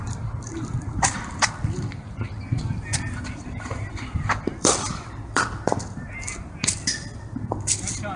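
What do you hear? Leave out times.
Cricket ball cracking off a bat.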